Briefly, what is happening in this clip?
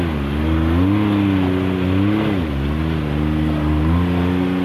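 Can-Am Maverick X3 X RS side-by-side's turbocharged three-cylinder engine running at low revs as it crawls over rocks.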